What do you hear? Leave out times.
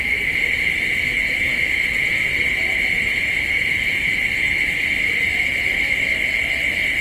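Night insects, likely crickets, chirring as a steady unbroken chorus.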